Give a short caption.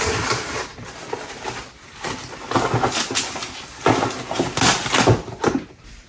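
Soft taps and pats of hands rounding pizza dough balls on a silicone mat, over a faint low hum.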